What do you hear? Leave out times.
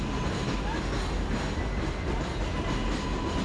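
Elevated subway train running on the steel structure overhead: a loud, steady rumble and rattle.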